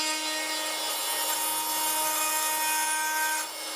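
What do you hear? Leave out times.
Electric woodworking power tool starting up and running at high speed through wood.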